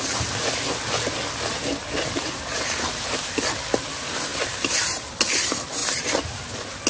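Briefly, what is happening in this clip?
Onion, ginger-garlic paste and ground spices sizzling in hot oil in a kadai while a spatula stirs and scrapes through it, with frequent short clicks of the spatula against the pan over a steady sizzle.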